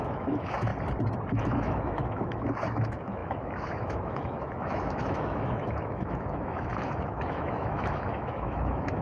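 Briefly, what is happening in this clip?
Water slapping and washing against the hull of a small wooden fishing boat drifting on a choppy sea, a steady rush.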